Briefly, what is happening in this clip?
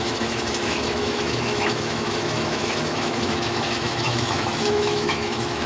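Chicken afritada's tomato sauce simmering in a frying pan: a steady bubbling and sizzling with small crackles.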